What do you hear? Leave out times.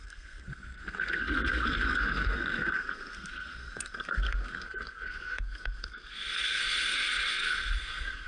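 Scuba diver breathing through a regulator, heard underwater.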